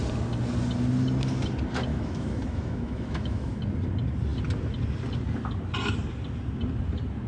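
Low rumble of a car's engine and tyres heard from inside the cabin as it rolls slowly, with a few light clicks, the clearest about one and a half and five and a half seconds in.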